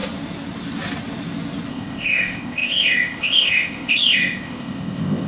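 A bird chirping four times in quick succession, each a short falling note, over a steady low hum.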